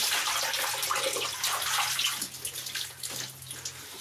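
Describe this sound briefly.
Water splashing and sloshing as a person moves through a bamboo-lined pool.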